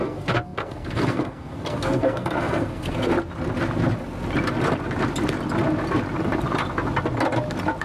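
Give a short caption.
JCB backhoe loader's diesel engine running under load while the backhoe bucket digs into a pile of broken stone.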